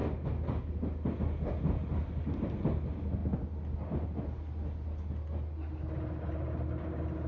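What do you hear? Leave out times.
Tobu 10000-series electric train running, its wheels clattering over rail joints.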